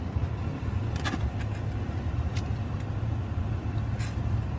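Steady low rumble inside a pickup truck's cab, with four light clicks spread across it.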